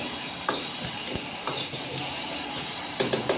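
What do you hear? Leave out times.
Chopped garlic, shallots and chillies sizzling in hot oil in a wok, with a metal ladle scraping and knocking against the wok as they are stir-fried. The knocks come irregularly.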